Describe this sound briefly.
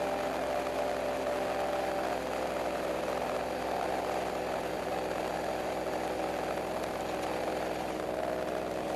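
Airboat engine and propeller running at cruising speed: a loud, steady drone whose pitch shifts slightly a couple of times as the throttle changes.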